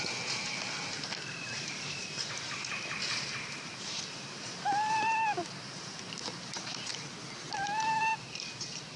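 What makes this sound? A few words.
monkey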